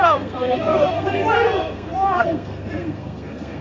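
Several men's voices talking and calling over one another, with a low steady hum underneath.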